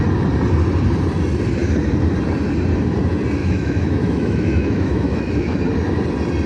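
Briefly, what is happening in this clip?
Hopper cars of a coal train rolling past: a steady, loud noise of steel wheels on the rails.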